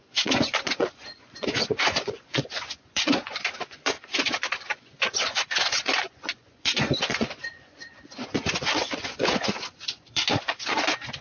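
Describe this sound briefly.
Crankshaft of a freshly assembled bare engine block being turned over by hand with a long wrench on its nose, checking that it turns freely.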